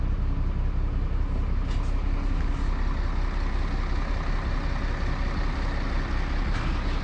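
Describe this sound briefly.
Iveco 90E18 truck's diesel engine running steadily, powering the hydraulics of its Atlas AK88.1 knuckle-boom crane as the boom is raised and extended. A few brief clicks sound over it.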